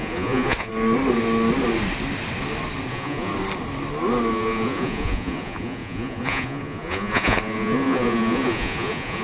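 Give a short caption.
Jet ski engine running hard, its pitch rising and falling again and again as the throttle is worked through the turns, over a steady rush of wind and spray.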